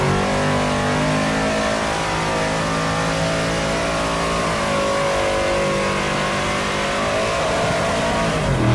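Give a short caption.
Lifted GMC Sierra mega truck's engine idling.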